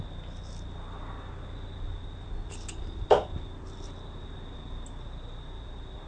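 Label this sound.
darts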